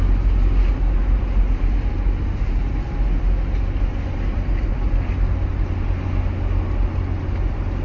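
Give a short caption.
Deep, steady low rumble of a large container ship under way at close range, with a harbour tug running alongside its hull.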